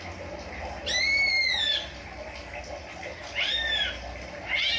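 Caged cucak ijo (green leafbird) giving three calls, each under a second long, rising then falling in pitch.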